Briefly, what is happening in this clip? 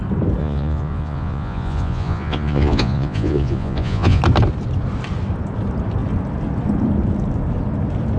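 Water lapping against a plastic kayak hull.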